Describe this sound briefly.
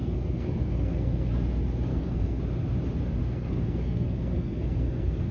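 Commercial laundromat washers and dryers running: a steady low rumble and hum that does not change.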